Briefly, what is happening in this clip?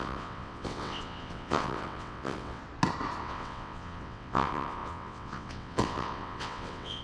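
Tennis rally.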